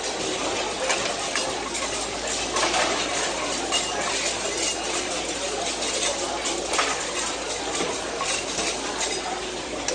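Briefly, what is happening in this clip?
Seafood on banana leaves sizzling on a hot flat-top griddle.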